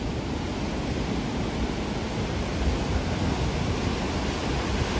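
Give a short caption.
Rough sea surf breaking and rushing up the shore in a loud, continuous wash of waves.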